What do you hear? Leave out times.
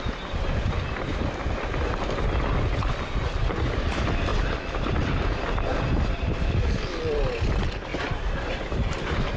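Mountain bike ridden down a rough, stony dirt singletrack: wind rushing over the camera microphone mixed with the rumble and rattle of the tyres and frame on loose stones.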